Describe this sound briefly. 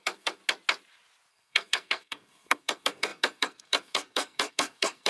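Hammer driving nails into a wooden beam, in runs of quick blows with short pauses between them.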